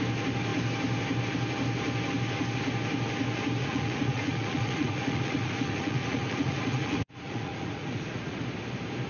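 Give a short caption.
CC203 diesel-electric locomotive idling close by.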